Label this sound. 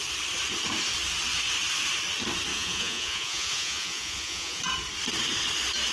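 frying food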